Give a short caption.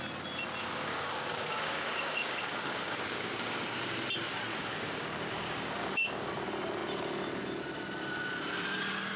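Motorcycles riding past one after another in a procession, their engines running over steady crowd chatter.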